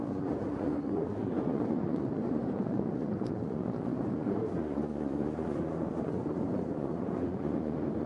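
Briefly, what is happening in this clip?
Polaris SL750 personal watercraft's two-stroke twin running at speed across the water, mixed with water rush and wind on the microphone.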